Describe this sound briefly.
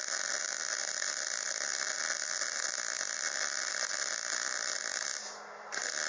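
Wire-feed (MIG) welding arc running a continuous weld bead, a steady hiss throughout.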